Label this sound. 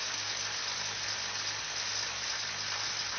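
electric ratchet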